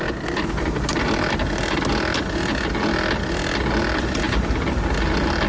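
2004 GMC Yukon's HVAC step motor behind the dash vent grille, clicking repeatedly and unevenly with the engine off. The motor keeps trying to turn instead of stopping at its position, the fault behind wrong heat/cold and mode settings.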